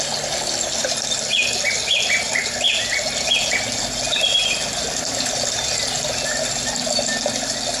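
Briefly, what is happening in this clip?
Steady flowing-water ambience with birds chirping: four short runs of quick, high chirps over the continuous rush of water.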